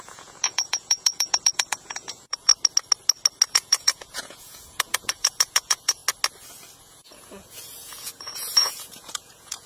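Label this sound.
hammer and chisel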